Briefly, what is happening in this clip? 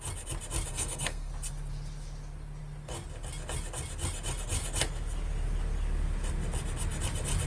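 A small hand blade scraping quick, repeated strokes into a wooden knife handle, cutting an anti-slip grip pattern. The strokes come in short runs with brief pauses.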